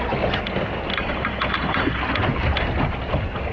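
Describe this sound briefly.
Sailboat under way: a steady rush of wind and water, with short sharp splashes and slaps of water coming in little clusters, and wind buffeting the microphone.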